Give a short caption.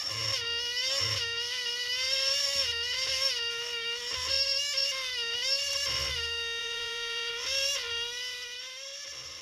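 Pneumatic air scribe (fossil-preparation engraving pen) buzzing against stone, starting abruptly. Its high whine dips and wavers in pitch.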